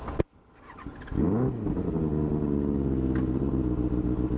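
Benelli 600i motorcycle's inline-four engine starting a little over a second in, with a short rise in revs, then settling into a steady idle.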